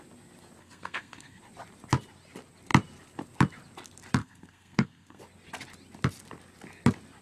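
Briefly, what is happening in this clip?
Basketball bouncing on an asphalt driveway.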